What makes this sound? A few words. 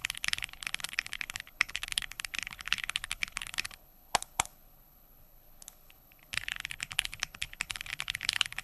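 mechanical keyboard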